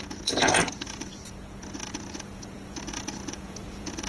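Loose metal-cased transistors clinking and rattling together in a short clatter about half a second in, then faint scattered clicks and rustling as the pile is handled.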